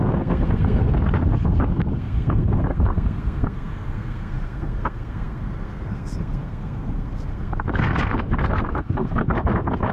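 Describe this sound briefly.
Strong wind buffeting the microphone: a loud rumble with repeated gusts.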